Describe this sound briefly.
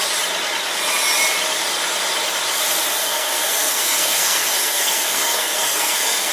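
Steel surgical scissor blades ground against a spinning bench grinding wheel: a steady rasping hiss that swells and eases several times.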